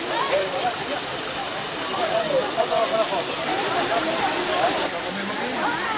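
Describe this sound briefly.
Small waterfall and rocky stream rushing steadily, with people's voices over the water.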